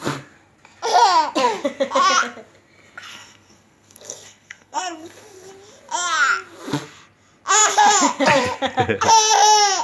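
Baby laughing in four high-pitched bouts of belly laughs and giggles, with short breaths between them.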